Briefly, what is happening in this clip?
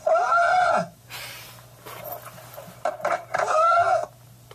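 Wordless hollering and cries from a comedy prank call on the car's satellite radio, heard through the car speakers in three loud bursts with short pauses between.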